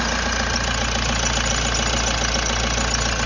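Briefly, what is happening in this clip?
Mahindra Scorpio 2.6-litre diesel engine starting.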